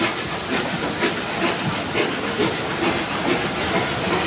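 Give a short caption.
Three-cylinder Bulleid Merchant Navy class Pacific steam locomotive pulling away: a loud steady hiss of steam with a string of beats that come closer together as it gathers speed and its coaches roll past.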